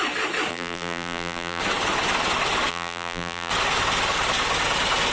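Isuzu FRR medium bus's front-mounted diesel engine idling steadily, heard from inside the cab beside the engine cover.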